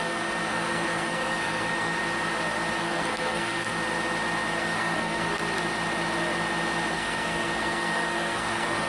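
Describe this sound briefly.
Boom truck's engine and hydraulic crane running steadily as the boom lifts a pallet of asphalt shingles onto the roof.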